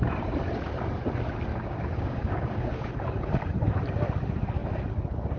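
Wind buffeting the microphone in a steady rumble, with water sloshing and splashing around a person's legs as they wade through thigh-deep water.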